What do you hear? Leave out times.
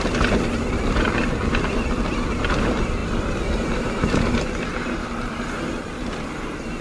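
Mountain bike rolling fast over a dirt singletrack: a steady rumble of tyres and air noise with scattered rattles and clatters from the bike over bumps.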